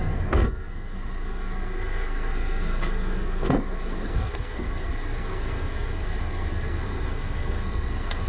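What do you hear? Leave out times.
A motor vehicle's engine running close by.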